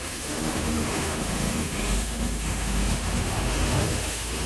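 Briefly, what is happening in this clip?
Pressure washer running steadily: its motor hums under the hiss of the water jet hitting a car's bumper and the wet ground.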